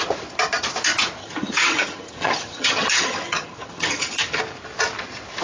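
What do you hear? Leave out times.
Footsteps and scuffing on a plastic floor mat.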